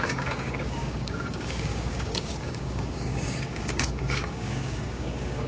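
Thin plastic produce bag pulled from a dispenser roll and torn off, crinkling sharply a few times, over a steady low hum.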